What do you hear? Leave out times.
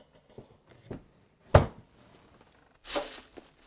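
A spiral-bound binder cookbook set down on a cloth-covered table: a few light knocks.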